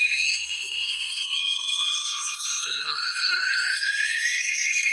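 Piezo buzzer driven by an Arduino's square-wave tone, one continuous beep sliding steadily upward in pitch as the knob raises the frequency from about 700 hertz past 1,600 hertz; it is being swept to find its resonant frequency. It grows louder near the end as the pitch nears the piezo's resonance around 2.5 kilohertz.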